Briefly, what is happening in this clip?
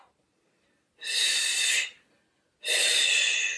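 A woman breathing hard and audibly while straining through an abdominal scissor-leg exercise.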